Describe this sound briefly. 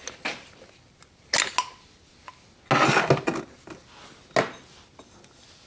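Small metal engine parts and hand tools being handled and set down on a workbench: a string of clinks and knocks.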